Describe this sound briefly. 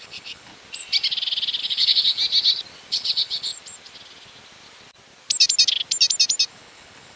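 Great tit calling.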